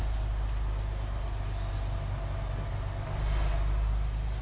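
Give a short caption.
Heavy truck's diesel engine heard from inside the cab of a loaded MAN TGX 470 (12.4-litre straight-six): a deep, low drone that drops and picks up again several times while driving.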